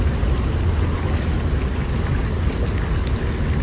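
Water splashing and burbling steadily from small bubbler jets in a shallow pebble-bottomed pool, with a low rumble underneath.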